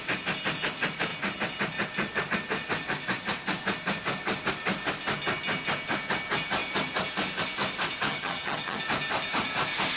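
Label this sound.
steam locomotive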